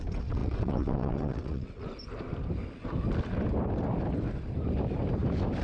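Enduro motorcycle being ridden hard on a trail, the engine running under changing throttle with wind buffeting the microphone; the sound drops briefly about one and a half and two and a half seconds in.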